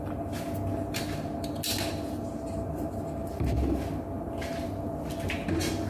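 Kitchen handling sounds: three short knocks and clatters, about one and a half, three and a half and five and a half seconds in, over a faint steady hum.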